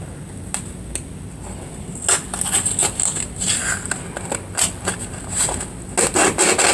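A small wooden box being worked open by hand: scattered scrapes and clicks of wood rubbing on wood, then a quick flurry of clicks and scrapes near the end as the lid comes free.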